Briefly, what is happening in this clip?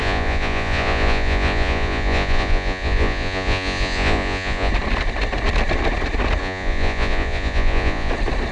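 Wind buffeting the microphone at speed, with inline skate wheels rolling and hissing over wet asphalt.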